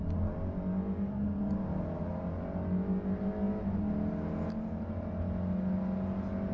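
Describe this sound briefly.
Turbocharged four-cylinder car engine under full-throttle acceleration, heard from inside the cabin, its note climbing steadily in pitch over a constant low drone.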